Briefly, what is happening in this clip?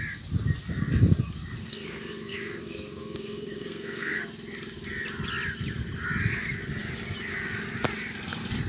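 Open-field ambience of birds chirping and calling over and over.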